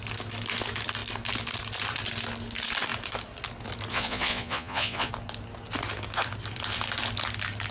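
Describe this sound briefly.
Metallised plastic wrapper of a Bauducco Recheadinho biscuit pack crinkling as it is handled, twisted and torn open.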